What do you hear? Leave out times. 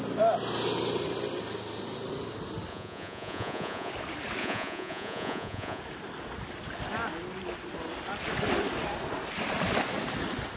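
Small waves washing onto a pebble beach.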